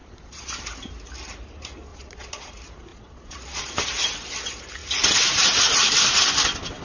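Scuffling and rustling noise with scattered clicks as a macaque moves about at a chain-link fence. About four and a half seconds in, as the monkey lunges, it turns into much louder, harsh rustling.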